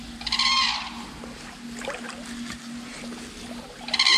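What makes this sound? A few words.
animal call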